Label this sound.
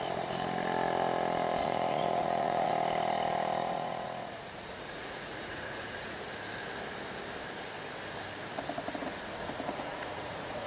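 truck engine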